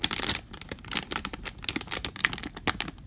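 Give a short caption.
Thin clear plastic bags holding plastic model-kit runners crinkling and rustling as they are handled, a dense irregular crackle with only brief pauses.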